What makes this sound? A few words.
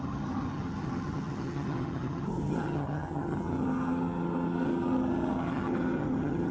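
motorcycle engine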